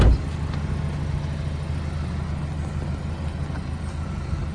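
A MINI Cooper S's door shutting with one loud thud about a quarter of half a second in, then a steady low hum of the car's engine idling.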